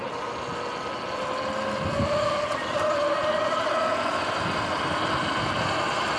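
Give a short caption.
Sur-Ron X electric dirt bike running along a path, its motor whining over a steady rush of noise.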